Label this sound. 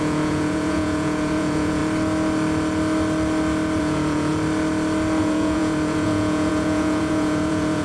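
car engine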